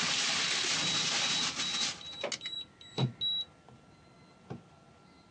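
Aluminium foil crinkling as it is handled under a rack of ribs, stopping abruptly about one and a half seconds in and leaving a few light knocks.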